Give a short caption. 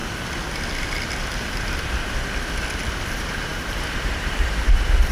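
Steady rushing hiss of river water flowing below a dam.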